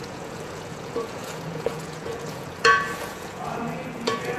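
Spatula stirring chicken and vegetables in a metal pot over a steady sizzle of cooking. A sharp knock about three seconds in makes the pot ring, with a smaller knock about a second later.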